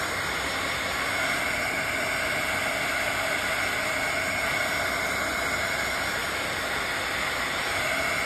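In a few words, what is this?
heat tool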